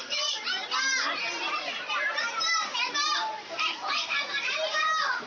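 A group of young children playing and shouting over one another, with high-pitched voices and calls overlapping and no pause.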